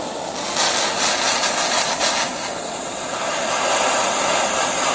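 Handheld butane torch flame hissing steadily as it heats a quartz banger on a dab rig. It gets louder with a slight flutter about a second in, dips briefly near the middle, then builds again.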